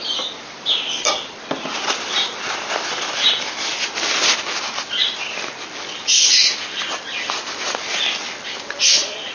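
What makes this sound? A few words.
budgerigar chick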